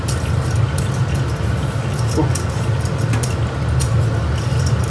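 Chinese cleaver slicing a peeled luffa into thin rounds on a wooden cutting board: a run of irregular quick knife taps on the board, over a steady low hum.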